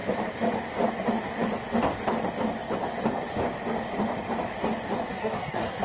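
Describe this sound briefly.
Double-headed narrow-gauge steam locomotives, the Double Fairlie James Spooner with Blanche, pulling a passenger train away: rapid exhaust beats and steam with the carriages clattering on the rails, fading as the train draws off.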